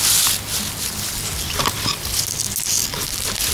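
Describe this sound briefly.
Hands pulling radishes out of the soil: leaves rustling and tearing.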